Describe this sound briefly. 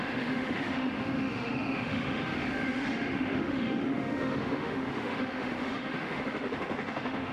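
BNSF freight train cars rolling past at a steady pace: a continuous low hum of rolling wheels with high, thin wheel-squeal tones that drift slowly downward.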